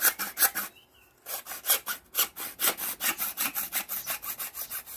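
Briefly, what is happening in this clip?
Hacksaw cutting through plastic waste pipe in quick, even back-and-forth strokes, in three runs with short pauses between.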